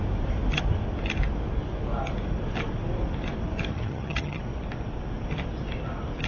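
Footsteps clicking on hard pavement at an even walking pace, about two steps a second, over a steady low background rumble.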